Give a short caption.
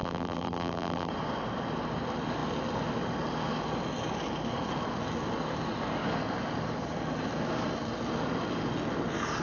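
Handheld blowtorch flame burning steadily with a loud rushing hiss as it chars a marshmallow Peeps bunny, with a couple of brief louder crackles.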